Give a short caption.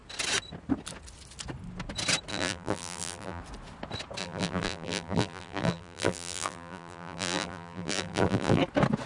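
Intermittent knocks, clicks and scrapes of the wooden cart's door, parts and hardware being handled and moved.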